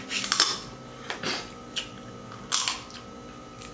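Boiled blue crab shells cracking and crunching as the crab is broken apart and eaten, in about five short bursts.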